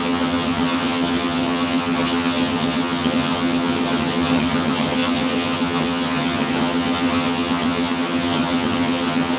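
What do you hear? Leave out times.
Steady recorded rain hiss, even and unbroken, with a loud constant low tone held beneath it, the kind of frequency tone laid under meditation and subliminal tracks.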